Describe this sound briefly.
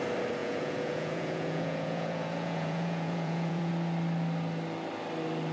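Dodge Ram pickup's engine running flat out under heavy load, dragging a weight-transfer pulling sled.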